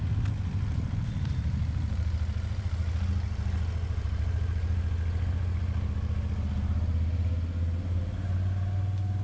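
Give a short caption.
City street traffic.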